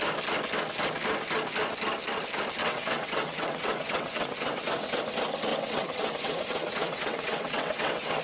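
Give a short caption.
Belt-driven herb cutting machine running, its blade chopping green catalpa seed pods into pieces about 1 cm long. Rapid, steady chopping strokes over the hum of the motor.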